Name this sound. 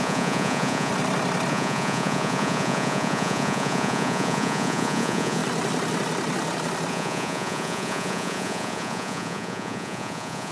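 tractor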